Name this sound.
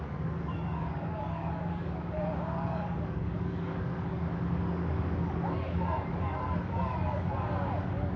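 protest crowd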